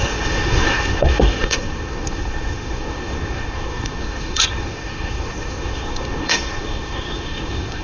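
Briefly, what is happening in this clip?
Scattered light clinks and taps of a metal fork against a small metal pot while basting fish, about a dozen in all, a few ringing briefly, over quiet woodland ambience.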